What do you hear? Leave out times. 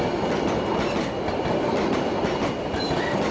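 A level-crossing warning buzzer holds one steady high tone while the EMD 8-645E3C two-stroke diesel locomotive approaches, its engine running.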